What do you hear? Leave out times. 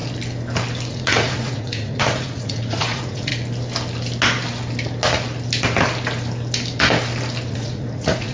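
Metal tongs tossing raw chicken thigh pieces in curry seasoning in a plastic bowl.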